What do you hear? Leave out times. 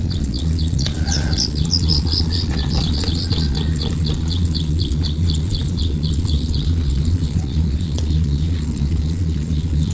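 Outdoor ambience.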